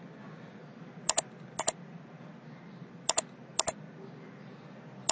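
Sharp clicks at a computer, each a quick double tick, coming in pairs about half a second apart, three pairs about two seconds apart, over faint room hiss.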